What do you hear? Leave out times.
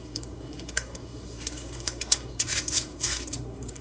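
Scattered light clicks and taps of a utensil against a cake plate while buttercream frosting is spread on a cake.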